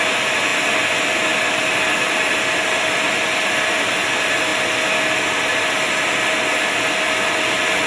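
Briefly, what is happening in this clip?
Steady running machinery: a constant whine over a rushing hiss, unchanging.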